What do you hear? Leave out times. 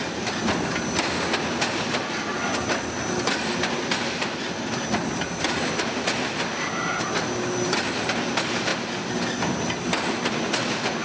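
Gabion (hexagonal wire mesh) weaving machine running: a steady, dense metallic clatter of fast clicks, with a faint high whine.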